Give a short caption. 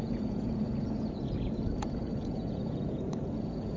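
Outdoor field ambience.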